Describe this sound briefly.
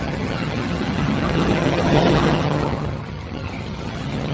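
Sea waves breaking and washing over a pebble beach.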